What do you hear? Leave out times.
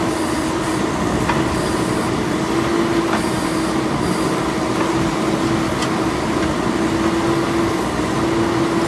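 JCB 3DX backhoe loader's diesel engine running steadily under hydraulic load while the backhoe arm digs, with a steady hum.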